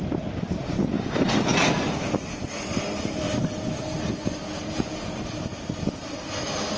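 Freight train of enclosed autorack cars rolling past at close range: a steady rumble of steel wheels on rail with scattered clicks.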